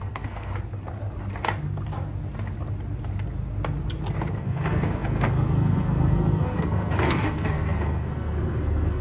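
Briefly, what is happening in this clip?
Light plastic clicks and knocks from a baby walker's toy tray being handled, scattered and irregular, over a steady low hum.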